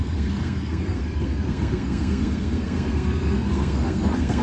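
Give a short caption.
Freight train's tank cars and covered hoppers rolling past: a steady rumble of steel wheels on rail.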